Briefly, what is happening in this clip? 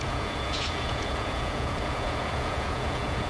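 CN GP38-2 diesel locomotives and their slug units moving on yard track.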